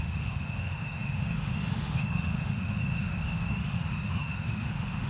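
Wind buffeting the microphone: a steady, ragged low rumble. Above it runs a constant high-pitched whine.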